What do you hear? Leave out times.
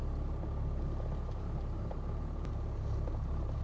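Boat motor running steadily, a low rumble.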